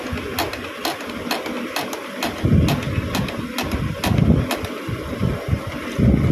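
An engine running unevenly, its low rumble coming in about two seconds in and rising and falling, over scattered light clicks.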